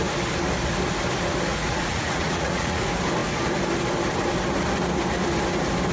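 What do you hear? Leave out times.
Steady hiss of rain in a night thunderstorm, with a low even hum underneath and no thunderclap.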